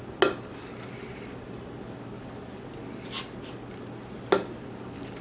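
Sharp clicks and taps from a squeeze-handle metal ice cream scoop as it scoops batter and releases it into paper liners in a metal muffin tin: three short knocks, the middle one softer, over a steady low hum.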